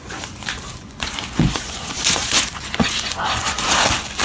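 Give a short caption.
Hands opening a sealed cardboard box: irregular tearing, crinkling and scraping of the cardboard and its packaging, with scattered sharp taps and clicks.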